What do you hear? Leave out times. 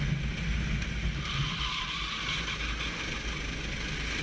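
Onboard sound of a racing kart being driven at speed on a wet track: the kart's engine running under load, mixed with wind and road noise on the onboard microphone.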